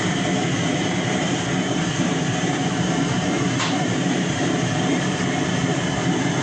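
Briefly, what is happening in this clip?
Blowtorch with a brass fuel tank burning loudly and steadily as it singes the hair off a goat carcass.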